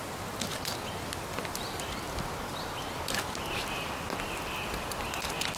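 Wood campfire crackling: irregular sharp pops and snaps over a steady low hiss.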